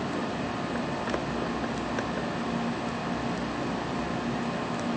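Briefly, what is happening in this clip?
Steady background hiss with a constant high-pitched whine.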